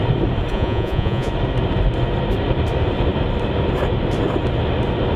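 Steady road and engine rumble inside a moving car's cabin: a deep, even noise that holds level throughout with no break.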